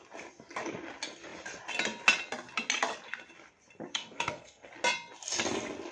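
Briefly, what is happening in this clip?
Metal spoons clinking and scraping against bowls while crisp pani puri shells are poked open and filled, in scattered, irregular clatters.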